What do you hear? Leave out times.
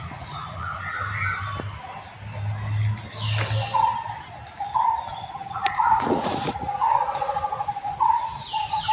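Outdoor birdsong from several unseen birds over a steady high hiss.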